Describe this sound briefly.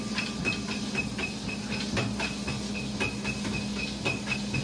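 Treadmill running with a steady motor hum, with light irregular clicks as a Siberian husky puppy walks on the moving belt.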